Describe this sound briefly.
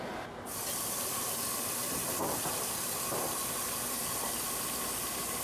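Kitchen tap running into a non-stick pot in a stainless steel sink, filling it with water.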